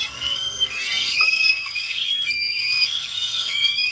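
Several kites calling at once: shrill, whistled cries that overlap one another without a break, some rising at the start and dropping away at the end.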